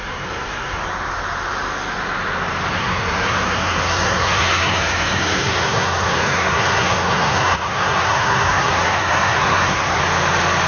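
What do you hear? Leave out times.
Large diesel engine of a BELAZ mining dump truck running steadily at idle.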